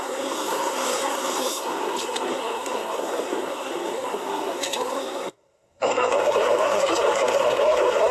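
Wind buffeting a phone microphone over the rush of sea water along a sailing boat's hull: a steady rushing noise. It cuts out completely for half a second about five seconds in, then returns with more low rumble.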